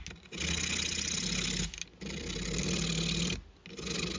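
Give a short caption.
An angle grinder whining steadily against the steel hammer head.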